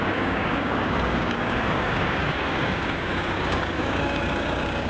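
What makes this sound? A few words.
car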